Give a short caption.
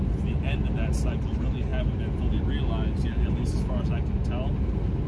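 Steady low drone of a semi truck's engine and road noise heard inside the cab while driving, with a man talking over it.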